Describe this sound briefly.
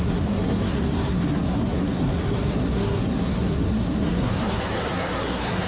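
Hurricane surf crashing and wind buffeting the microphone: a loud, steady roar heavy in low rumble.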